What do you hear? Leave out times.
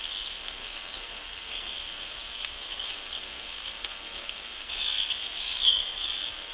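Outdoor pond ambience: a steady high-pitched chorus with short chirps scattered over it.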